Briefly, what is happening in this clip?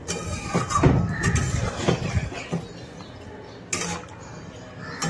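A metal spatula stirring prawn curry in an aluminium kadai.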